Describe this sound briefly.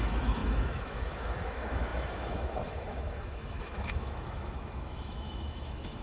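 A Tesla's doors and rear seat being handled: a few sharp clicks and knocks.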